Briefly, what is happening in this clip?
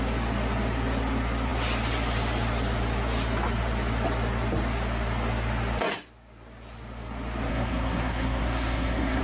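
Steady low mechanical hum of a running machine, such as a fan.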